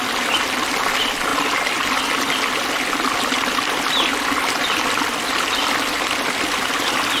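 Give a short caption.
Birds singing over a steady background of running water.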